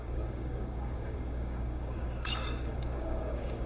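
A metal college baseball bat pings sharply once as it hits the pitch, about two and a half seconds in, over a steady stadium hum and crowd murmur.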